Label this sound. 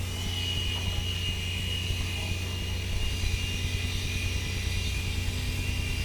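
RC helicopter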